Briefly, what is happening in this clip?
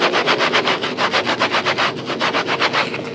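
Soapy kitchen sponges rubbed briskly together by hands in a basin of lather, working up soaked white bar soap. Quick, even rubbing strokes come in three runs with short pauses between them.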